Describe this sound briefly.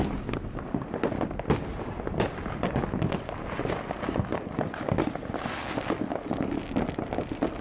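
Many fireworks going off at once: a dense, unbroken barrage of overlapping bangs and crackling.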